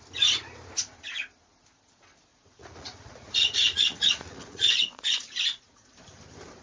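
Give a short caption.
A flock of budgerigars chirping and chattering in quick bursts of short high calls, with wings fluttering now and then.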